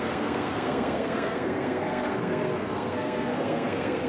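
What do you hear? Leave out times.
A Geister Rikscha dark-ride car running steadily along its track: a continuous rolling rumble and rattle from the ride vehicle.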